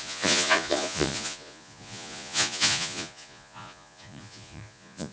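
Someone rummaging hurriedly through clutter by hand: rustling and clattering in several loud bursts, the strongest about a second and two and a half seconds in.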